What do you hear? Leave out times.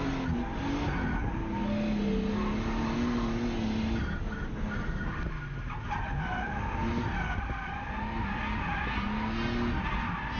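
BMW E30 drift car's engine heard from inside the cabin, its revs rising and falling again and again, over the skid and squeal of the tyres sliding.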